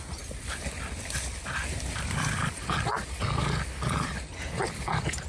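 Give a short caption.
A Dalmatian and a puppy playing on a heap of wood chips and weeds: faint scuffling and rustling as they scrabble about.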